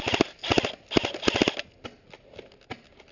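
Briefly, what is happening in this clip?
Airsoft rifle firing short full-auto bursts, a rapid clatter of shots.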